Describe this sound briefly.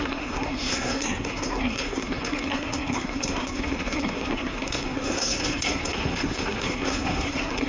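Pot of chicken rice porridge simmering on its heater, a steady bubbling bed with a low hum, with scattered clicks and smacks of eating and utensils.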